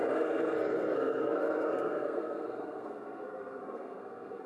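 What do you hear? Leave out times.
O gauge model Class 53 diesel locomotive passing on garden track: the sound-fitted model's diesel engine running steadily, with wheel noise on the rails.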